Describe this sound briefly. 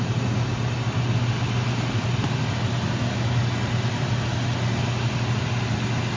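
Kitchen range hood exhaust fan running with a steady low hum and an even rush of air.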